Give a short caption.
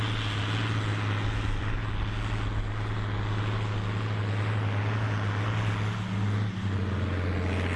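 John Deere 4440's turbocharged six-cylinder diesel running hard under load while pulling a plough. The engine note is loud and steady, and its pitch steps down and back up a few times.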